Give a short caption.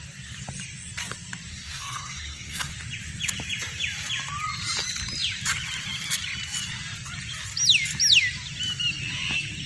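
Several birds calling and chirping.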